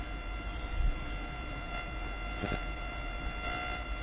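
Steady electrical hum made of several fixed tones, with a single sharp click about two-thirds of the way through.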